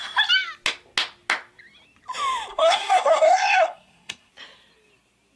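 A woman laughing and squealing in two high-pitched bursts, the second longer and louder. Between them come three sharp smacks in quick succession.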